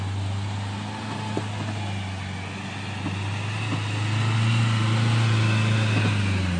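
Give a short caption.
A 4x4 SUV's engine working hard under load as it drives through deep mud close by, growing louder and holding high revs.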